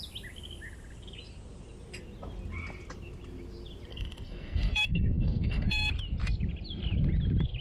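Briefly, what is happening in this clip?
Birds singing and chirping around the lake.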